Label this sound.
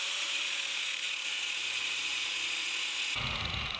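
angle grinder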